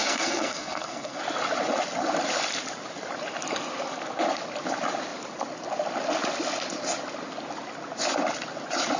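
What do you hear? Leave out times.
Large dog leaping into a lake and thrashing about in the shallow water.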